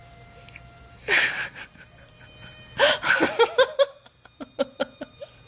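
A woman laughing: a breathy outburst about a second in, then a run of quick giggles about three seconds in that trail off.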